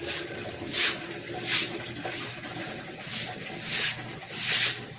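A run of rubbing strokes, about three every two seconds, each a short swish, over a faint steady hum.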